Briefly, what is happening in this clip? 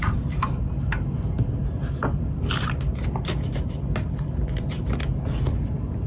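Plastic building bricks being handled and pressed together: scattered small clicks and short scrapes over a low steady hum.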